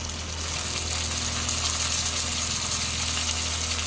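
Raw goat meat sizzling in hot oil among fried onions and garlic in a pan, the sizzle growing louder about two seconds in, over a steady low hum.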